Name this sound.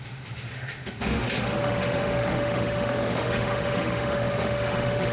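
machine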